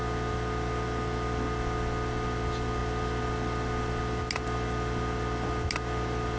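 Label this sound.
clicks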